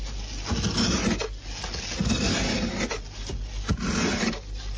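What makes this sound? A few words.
frost scraping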